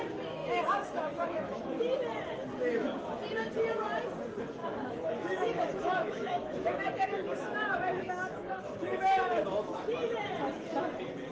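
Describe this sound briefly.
Babble of many overlapping voices: press photographers calling out and chattering to the celebrities posing at a photo wall.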